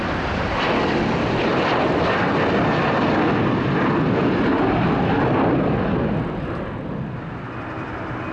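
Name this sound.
airplane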